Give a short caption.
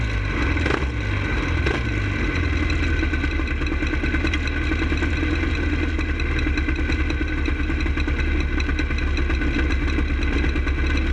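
Go-kart engine running close to the microphone, with other karts' engines around it, idling steadily.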